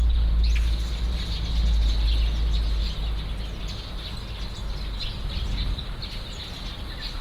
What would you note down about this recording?
in the park, Traffic sound, A variety of birds call, The snooker sound came from the room